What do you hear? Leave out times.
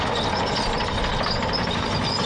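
John Deere 700L crawler dozer working a dirt track: its diesel engine running steadily under a rapid clatter from the steel tracks.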